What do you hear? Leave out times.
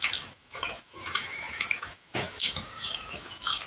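A man chewing fried blue whiting close to the microphone: soft wet smacks and small clicks of the mouth at an irregular pace.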